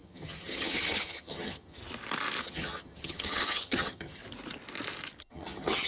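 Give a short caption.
Slime being pressed and kneaded by hand, giving dense clusters of crackling, crinkling squishes and pops.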